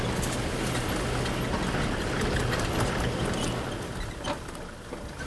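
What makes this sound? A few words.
vehicle engine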